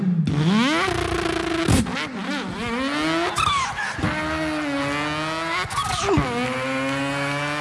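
A man imitating a car engine with his voice, revving so the pitch climbs and then drops sharply about three times, like a car accelerating up through the gears.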